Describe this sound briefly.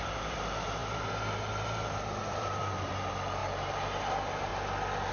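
Wheat thresher running steadily while wheat sheaves are fed into it: a constant low mechanical drone with a steady hum.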